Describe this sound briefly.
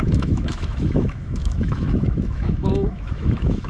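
Wind rumbling on the microphone over water lapping and splashing against a small wooden outrigger canoe, with irregular knocks and splashes.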